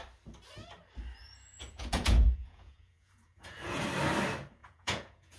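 Knocks, creaks and a loud thump from someone moving about a small room, then about a second of rustling and a sharp knock as things are handled close to the microphone.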